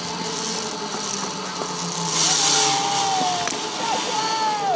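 Zipline trolley pulleys running along the steel cable, a thin whine that falls in pitch toward the end as the rider slows, over a hiss of wind on the microphone. A single sharp click about three and a half seconds in.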